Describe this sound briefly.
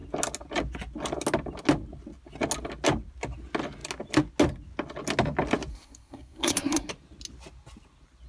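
Metal hand tools clinking and clattering.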